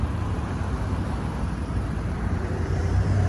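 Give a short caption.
Road traffic at a wide multi-lane junction.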